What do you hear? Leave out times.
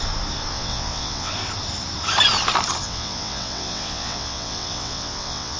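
Insects chirring steadily in a high, even tone.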